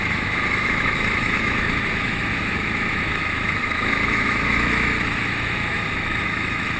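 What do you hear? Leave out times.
Yamaha XT660Z Ténéré's single-cylinder engine running while riding, mixed with wind noise on the bike-mounted microphone.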